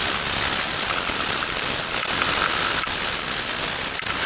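Hand sanding with 80-grit sandpaper on a sanding block, rubbed back and forth over a strip of cured, layered fiberglass tape to flatten its top: a steady scratchy rasp.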